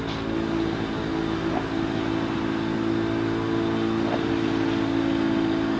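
A steady low motor hum, holding several even tones, with a few faint short ticks over it.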